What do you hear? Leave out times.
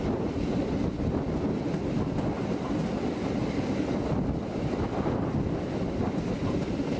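Steam train running, heard from aboard a carriage: a steady rumble of wheels on the rails.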